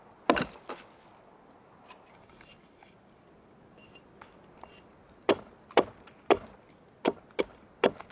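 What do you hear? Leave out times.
An axe chopping into wood.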